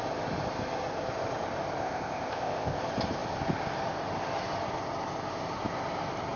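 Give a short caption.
Claas Lexion 670 combine harvester running while harvesting barley.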